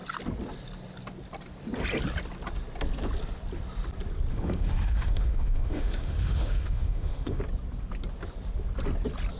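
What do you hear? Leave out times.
Wind on the microphone and choppy water sloshing against the side of a fishing boat.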